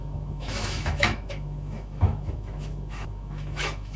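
A plastic drip tray being handled and fitted to a two-tier metal wire dish drying rack: a few light knocks and clatters of plastic against the wire frame, the sharpest about two seconds in.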